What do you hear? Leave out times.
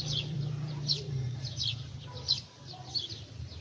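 A small bird chirping over and over.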